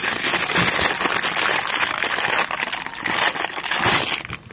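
Clear plastic packing bag crinkling as fingers pinch and pull it open, a dense rustle that dies down near the end.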